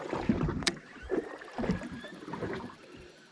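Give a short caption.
Water slapping and sloshing against the hull of a small drifting boat at sea, in irregular surges, with a couple of sharp knocks.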